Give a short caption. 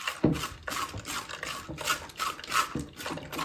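Metal spoon scraping and stirring green vegetable pulp in a mesh strainer in short, irregular strokes, pressing the juice through.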